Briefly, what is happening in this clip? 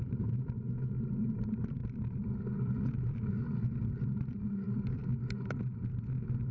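Steady rumbling wind and ride noise on a camera mounted on a bike speeding along a sandy dirt trail, with many short sharp clicks and knocks as the bike rattles over bumps.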